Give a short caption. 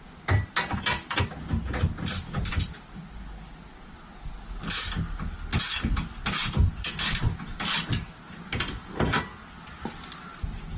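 Ratchet wrench clicking in short, irregular runs as the bolts holding a car's rear cross member are worked loose.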